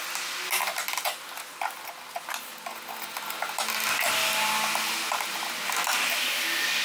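Light, irregular clicks and taps of small wooden kumiko strips being pressed into a wooden lattice grid by hand, over a steady hiss. A quick cluster of clicks comes about half a second in, and a single sharp click about five and a half seconds in.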